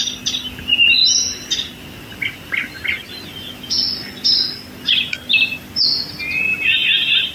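Nightingale singing at night: a faint, varied run of short whistled and slurred phrases mixed with quick clicking notes, with a rapid trill near the end.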